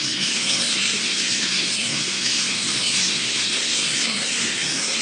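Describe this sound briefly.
A huge flock of perched birds calling all at once: a dense, steady chatter of countless overlapping high chirps that never lets up.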